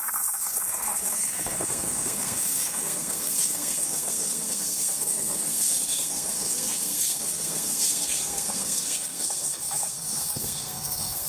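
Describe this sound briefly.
Electric trains passing close by, one after another: a steady rush of steel wheels on rail with clattering over rail joints and a high hiss.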